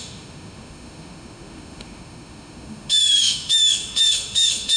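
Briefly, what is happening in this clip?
Blue jays giving harsh, repeated jeer calls, mobbing a perched osprey.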